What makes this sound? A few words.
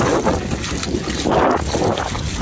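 dog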